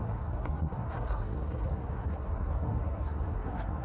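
Wind rumbling on the microphone, with one sharp thump about a second in and a few faint bird calls in the background.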